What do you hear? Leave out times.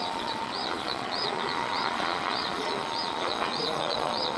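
Diesel railcar running as it pulls out of the station.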